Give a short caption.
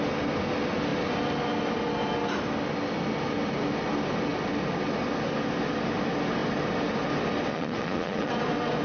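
Scharmann HeavyCut CNC floor-type horizontal boring mill running.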